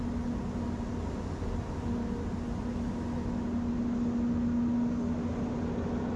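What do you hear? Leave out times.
Sawmill machinery running steadily: a constant, loud hum with one strong steady tone and fainter higher tones, over a rushing mechanical noise.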